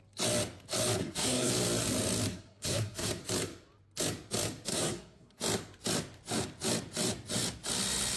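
A power tool spinning a fastener, run in short trigger bursts of about three a second, with two longer runs, one early and one near the end, while loosening the motor mount Torx bolts.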